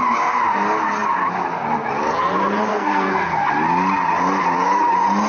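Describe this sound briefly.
A rear-wheel-drive car drifting on asphalt.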